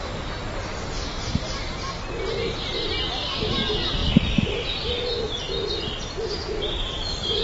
Soundscapes > Nature
birds chirping in a park
A nice bird chipring in a park
field-recording, nature, birdsong, spring, birds, chipring, forest